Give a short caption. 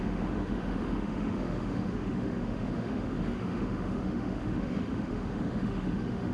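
Diesel engines of an excavator and dump truck running with a steady low hum.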